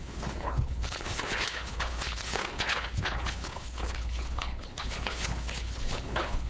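Sheets of paper and card folders rustling and being leafed through, with many short crackling strokes, over a steady low electrical hum.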